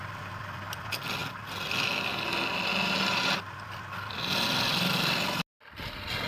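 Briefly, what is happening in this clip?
Wood lathe running with a steady low hum as a wooden bowl spins, with several louder stretches of scraping as a tool or abrasive works the turning wood.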